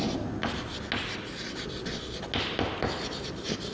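Chalk writing on a blackboard: a faint scratching broken by about five sharp taps as the chalk strikes the board.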